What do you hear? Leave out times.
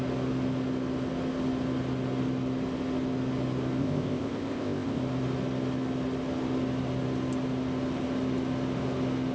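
Boeing 747 flight-deck noise in the climb after takeoff: the engines and airflow make a steady, loud rush with a constant low hum underneath.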